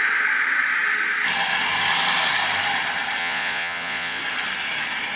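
Steady outdoor hiss with no clear engine sound; its tone shifts about a second in.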